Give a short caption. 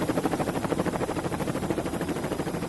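Radio-controlled model helicopter's motor and rotor heard from its onboard camera.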